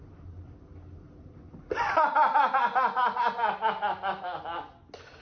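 A man laughing: about three seconds of quick pulsed laughter, about five pulses a second, starting two seconds in and sinking in pitch as it goes.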